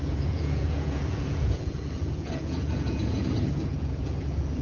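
Steady low diesel hum from a standing State Railway of Thailand rapid passenger train idling at the platform.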